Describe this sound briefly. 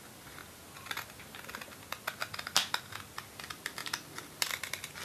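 Scissors cutting around a circle in a sheet of white paper: a run of short, irregular clicking snips, with a few brief rustles of the paper being turned between them.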